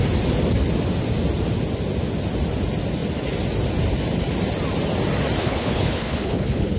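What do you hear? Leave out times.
Baltic Sea surf.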